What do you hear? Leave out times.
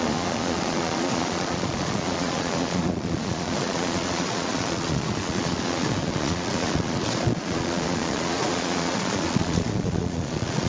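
Hurricane-force wind gusting through trees, with rain, and the wind buffeting the microphone. It is a steady, loud rush with a few brief lulls.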